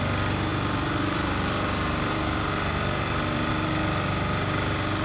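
Engine of a self-propelled modular transporter (SPMT) running steadily, an even mechanical hum with several held tones and no change in speed.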